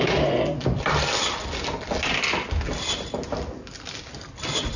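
Small plastic Lego pieces clicking and clattering as they are handled and fitted together: a string of separate sharp clicks and rattles.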